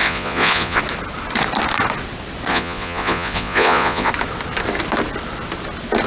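Irregular crunching and crackling of footsteps on dry leaf litter and twigs, with small branches snapping and brushing while someone pushes through dense undergrowth.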